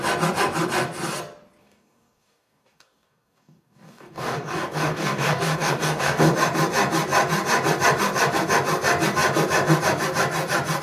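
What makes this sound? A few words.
hand saw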